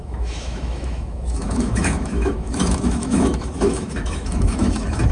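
Wood pellets burning in a homemade stainless-steel stove: a steady low rumble, with irregular crackling and uneven puffs that start about one and a half seconds in.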